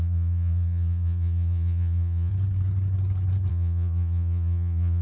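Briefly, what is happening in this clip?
Outboard boat motors idling at the dock, a loud steady low hum.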